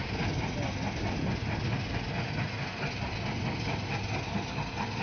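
Stone crusher plant running: a steady, loud low rumble with a continuous rattle.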